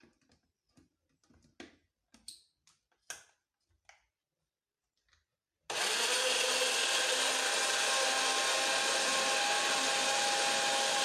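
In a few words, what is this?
blender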